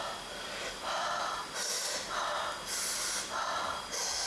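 A man breathing hard against the burn of hot chili sauce: three rounds of sharp hissing breaths through the teeth, alternating with breathy puffs.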